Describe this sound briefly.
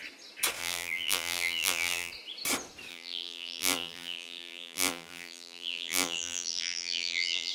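Small metal trowel scraping and cutting into damp sand, a run of short gritty scrapes and soft knocks, while birds chirp over it in recurring bursts.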